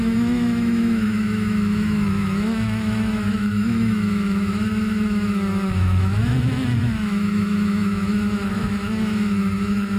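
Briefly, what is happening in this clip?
FPV multirotor drone's electric motors and propellers heard from the onboard camera.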